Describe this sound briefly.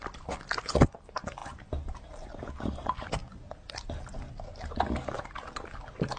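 A large bully-breed dog eating fruit from a plate, biting and chewing dragon fruit and apple with irregular wet crunches and smacking.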